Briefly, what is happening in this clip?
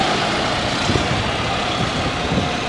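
Wright-bodied double-decker bus driving past close by and pulling away, its engine running over steady city traffic noise that eases slightly as it goes.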